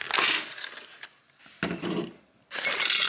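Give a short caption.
Clicking and rattling of aluminium coffee capsules being handled and a capsule machine being loaded.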